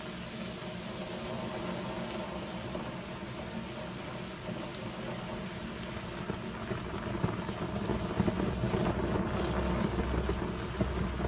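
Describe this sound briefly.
Firecrackers fizzing and hissing as they burn under a red-hot metal cube.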